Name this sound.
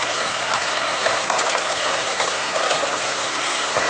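sluice water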